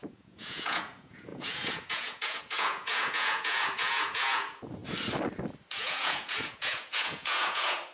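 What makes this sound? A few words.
power drill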